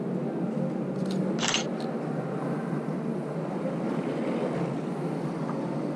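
Canon EOS Rebel T6 DSLR shutter firing once: a short, sharp click about one and a half seconds in, over a steady background hum.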